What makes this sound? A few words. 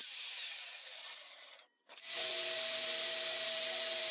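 power saw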